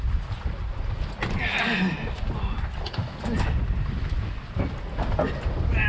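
Wind buffeting the microphone on a boat in rough seas: a steady low rumble with a few knocks, and a faint voice about one and a half seconds in.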